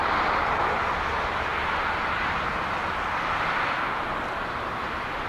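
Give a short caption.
The four CFM56 turbofan engines of an Airbus A340-300 running at taxi power as the airliner rolls slowly past, a steady jet engine noise.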